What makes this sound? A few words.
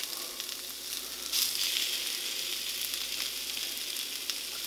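frying food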